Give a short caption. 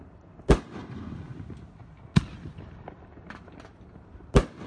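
Pyroland White Knight, a 10-shot 500 g consumer fireworks cake, firing: a string of sharp launch thumps and aerial breaks at irregular intervals, with a hissing spray after some bursts.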